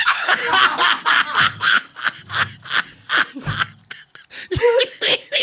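Men laughing hard together in quick, pulsing bursts, with a short lull about four seconds in.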